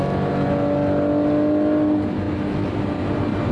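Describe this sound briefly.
Porsche 997 GT3 RS's naturally aspirated flat-six engine heard from inside the cabin, pulling hard with its pitch climbing steadily.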